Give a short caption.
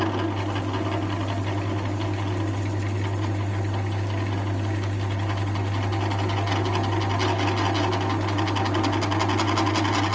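Bench drill press running steadily, its bit boring a dowel alignment hole into a plywood frame, with a constant low motor hum under the cutting noise.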